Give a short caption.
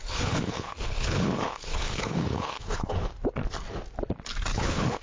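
Close-miked biting and chewing of packed freezer frost: a steady run of loud crunches, one bite after another, with short squeaks as the frost is compressed between the teeth.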